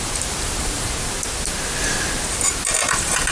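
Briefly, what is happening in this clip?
Small screws and a screwdriver clicking and clinking against the metal cover plate of a filter wheel as it is screwed back together. Scattered clicks come singly and in quick little clusters.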